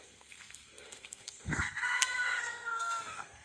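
A rooster crowing once, a single call of about a second and a half that starts about one and a half seconds in.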